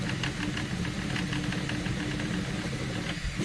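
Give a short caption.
Desktop 3D printer running: its stepper motors whine at steady, shifting pitches as the print head and bed move, with a few brief pauses where the moves change.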